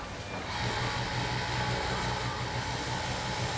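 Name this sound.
sewing machine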